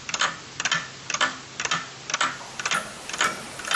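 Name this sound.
clock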